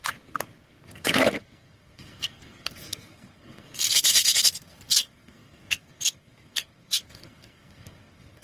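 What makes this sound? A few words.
Velcro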